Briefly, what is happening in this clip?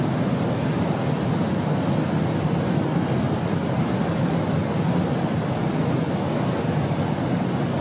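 An 18-metre waterfall pouring through a narrow rock chute into a plunge pool: a loud, even rush of falling water with no change in level.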